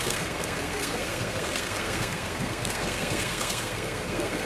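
Water splashing and churning in a shallow tarpaulin tank as a mass of rohu fry is scooped out with a mesh scoop and a bowl. There are many small splashes close together.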